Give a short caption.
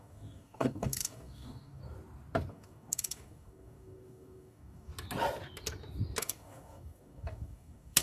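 Click-type torque wrench ratcheting on cylinder head bolts of a Rover K-series engine as they are tightened to the first stage of 20 Nm, giving irregular metallic clicks and knocks.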